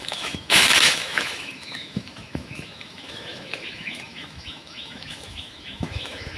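Ambience of a water buffalo pen: faint bird chirps and scattered small clicks, with one short, loud rushing burst about half a second in.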